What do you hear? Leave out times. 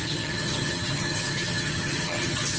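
Tap water running steadily while a wet cat is rinsed, over a steady low hum.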